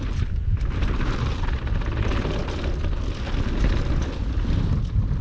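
Wind buffeting a helmet-mounted camera's microphone while a downhill mountain bike rolls fast over a dirt and gravel trail. Tyres crunch on loose gravel, with frequent small clicks and rattles from the bike.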